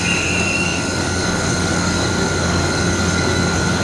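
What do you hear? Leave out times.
Locomotive standing at the head of the train: a steady hum with high whining tones.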